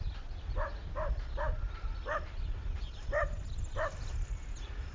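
A dog barking: six short barks spread over about three seconds. A thin high trill runs alongside the later barks.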